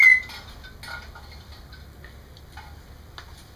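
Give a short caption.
African grey parrot whistling.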